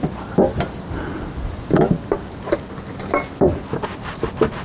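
Several short, sharp knocks and clicks, spread over a few seconds, from a metal can of cleaner and a rag being handled on the camper's rubber roof.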